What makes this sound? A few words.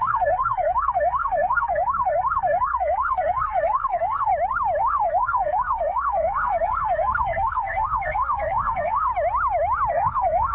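siren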